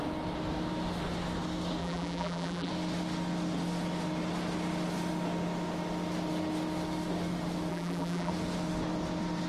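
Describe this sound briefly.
Water hose spraying hard onto a concrete mixer truck's chute and rear end, rinsing off concrete and splashing on the ground. Under it, the truck's diesel engine runs with a steady hum.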